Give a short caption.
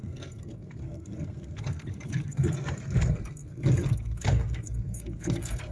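Inside a car driven over a rough, rutted dirt road: a steady low engine and road drone.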